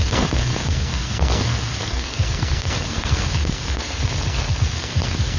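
A wooden-handled digging tool chopping and scraping into moist soil, with irregular knocks and scrapes, a few sharper than the rest, over a low rumble.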